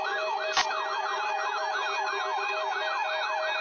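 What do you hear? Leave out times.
Several weather alert radios sounding their alarms together.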